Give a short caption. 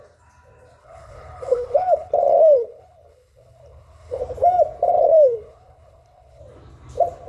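Spotted dove cooing.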